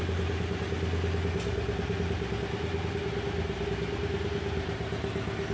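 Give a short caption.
1990 Yamaha XTZ750 Super Ténéré's parallel-twin engine idling steadily.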